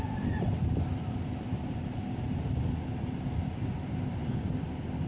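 Idling vehicle engines: a steady low rumble with a faint constant hum.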